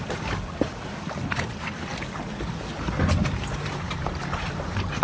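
Water splashing and slapping against the side of a small inflatable boat as a beluga whale surfaces alongside, with wind buffeting the microphone. Short sharp splashes and knocks come through the steady wind noise, and a stronger gust hits about three and a half seconds in.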